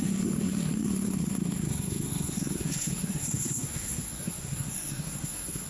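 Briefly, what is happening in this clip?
Insects shrilling steadily in high, thin tones.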